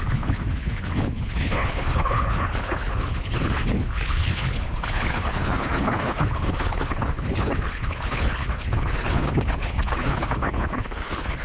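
Loud wind buffeting the microphone as a low, steady rumble, with frequent short knocks and rattles.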